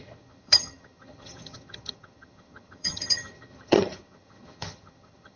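A few light clinks and taps of laboratory glassware being handled. The sharpest comes about three-quarters of a second in, with a brief high ring. More ringing clinks follow around three seconds in, then a duller knock near four seconds and a small click just after.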